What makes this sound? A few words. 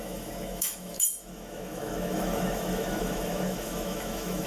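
spoon on pot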